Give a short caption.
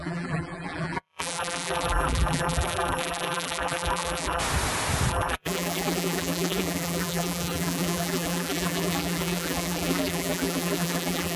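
Heavy rain pouring steadily.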